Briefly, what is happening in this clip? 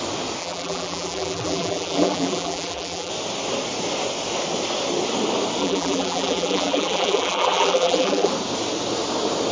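High-pressure washer jet spraying water onto a mini excavator: a steady, loud hiss of spray that shifts in tone as the jet moves over the bodywork, tracks and cab. A few short louder spurts stand out along the way.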